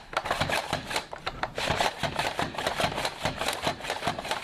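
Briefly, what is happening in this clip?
Pampered Chef Rapid Prep Mandoline slicing carrots.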